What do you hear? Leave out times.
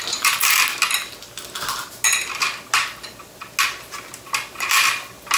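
Irregular clicks, light clatter and rustling from a black electrical cord and its hard plastic fittings being handled and untangled by hand.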